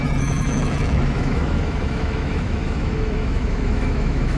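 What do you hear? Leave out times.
Double-decker bus engines running in slow street traffic, a steady low hum.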